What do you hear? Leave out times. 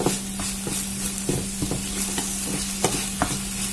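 Wooden spoon stirring and scraping chopped tomato, onion and chili powder in a ceramic-coated frying pan, with irregular light taps of the spoon on the pan over a gentle sizzle as the masala fries. A steady low hum runs underneath.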